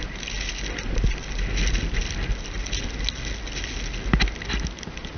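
Wind buffeting a body-worn camera's microphone, a low rumble with crackling, broken by a few knocks of handling on the camera and jacket, the loudest about four seconds in.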